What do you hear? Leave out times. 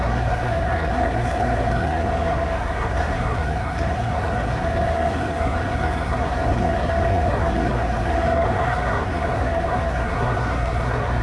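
Allis-Chalmers 917 Hydro garden tractor engine running steadily while the tractor drives along, with a steady high whine over it.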